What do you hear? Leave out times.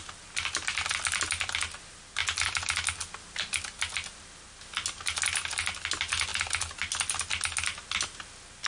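Typing on a Leopold FC750R mechanical keyboard with clicky Cherry MX Blue switches, their springs freshly lubricated.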